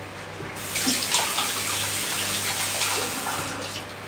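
Kitchen tap running into the sink for about three seconds: a steady rush of water that starts just under a second in and is turned off near the end.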